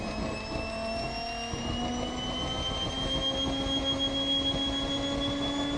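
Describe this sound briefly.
Wren 44 model turboprop engine running on its first startup, a steady turbine whine with the propeller turning.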